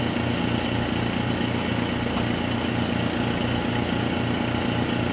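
A small machine runs steadily with a low, even, quick pulsing under a constant hiss. It is background equipment of the mask-aligner setup.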